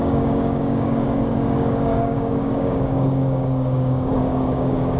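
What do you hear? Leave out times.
Alfa Romeo 156's Busso V6 engine heard from inside the cabin while the car is driven hard.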